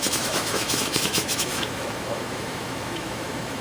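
Paper towel rubbed in quick short strokes over a paper tag, wiping wet ink off it, stopping about two seconds in.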